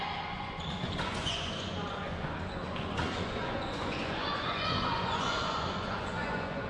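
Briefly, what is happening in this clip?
Floorball being played in a large, echoing sports hall: sharp clacks of sticks and the plastic ball, mixed with players' indistinct calls and shouts.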